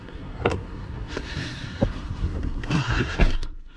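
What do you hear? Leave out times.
Scattered knocks, clunks and rattles inside a truck cab over a low engine rumble.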